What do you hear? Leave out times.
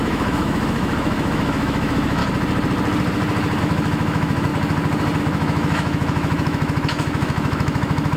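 Concrete mixer's 10 HP diesel engine running steadily at an even speed, with a few faint clicks over it.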